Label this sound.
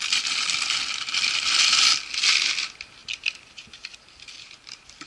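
plastic bag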